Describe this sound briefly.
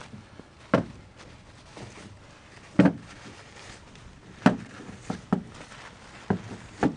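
Engine main bearing caps knocking against a metal workbench while their bearing shells are wiped with a shop rag: about seven sharp, irregularly spaced knocks, with faint rubbing between.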